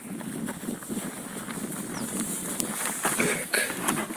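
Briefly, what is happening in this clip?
Handling noise from an inflatable PVC kayak being handled and turned over on grass: fabric rubbing and rustling.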